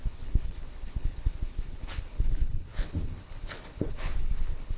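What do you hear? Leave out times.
Short, irregular scratches of a wire-tipped scoring tool scraping the base of a clay cup, roughening it so the legs will join. Light taps and handling of the clay on a wooden tabletop come between the scratches.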